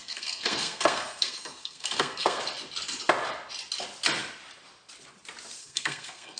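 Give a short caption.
Irregular clattering and knocking of metal and plastic parts as a car's AC condenser is worked down into place in front of the radiator, its pegs being lined up with the mounting holes.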